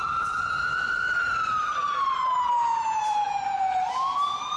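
Fire truck siren wailing: the pitch climbs slightly, slides slowly down for a couple of seconds, then sweeps quickly back up about four seconds in.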